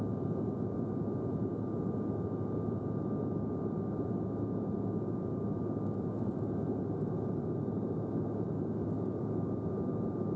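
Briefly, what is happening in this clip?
Cabin noise in a Bombardier CRJ900 regional jet in the climb: a steady roar of airflow and its rear-mounted GE CF34 turbofan engines, with a thin steady whine riding on top.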